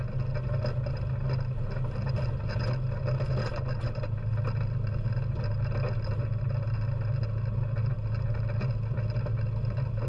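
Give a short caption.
ATV engine running steadily as it drives over a dirt track, heard from a camera mounted on the front magnetic sweeper; the low hum holds an even pitch with no revving.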